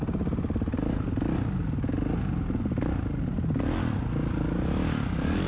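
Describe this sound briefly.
Dirt bike engine running under way, its pitch rising and falling repeatedly as the rider works the throttle on a rough dirt trail.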